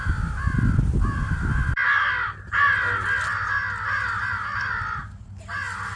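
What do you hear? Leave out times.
Crows cawing over and over with hardly a break, many caws following one another.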